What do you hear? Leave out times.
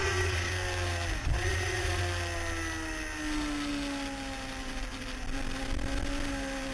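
Motorcycle engine at speed on a race track, heard onboard over a steady rush of wind.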